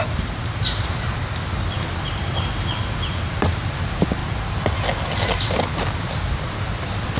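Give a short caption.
Water poured from a pot splashing over a bare foot.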